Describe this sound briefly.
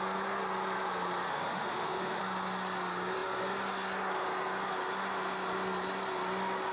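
Ford 8830 Super Stock pulling tractor's methanol-fuelled engine at full throttle under load while dragging the weight sled: a loud, steady, unchanging-pitch engine sound with a hard hiss on top.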